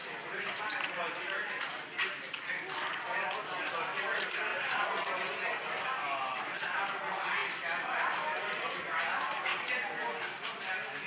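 Low background chatter of voices around a poker table, with frequent sharp clicks of clay poker chips being handled and shuffled.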